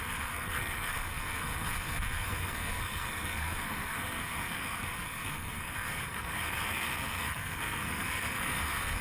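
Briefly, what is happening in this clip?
Wind rushing over the microphone with a steady low rumble, as from a track bike riding round the velodrome.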